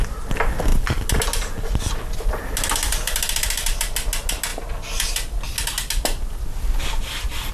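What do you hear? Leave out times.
Bicycle rear freehub pawls clicking rapidly as the rear wheel is spun by hand and coasts, in several spells of fast ticking.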